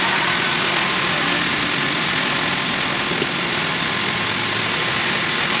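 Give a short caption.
Concrete mixer truck's diesel engine idling steadily.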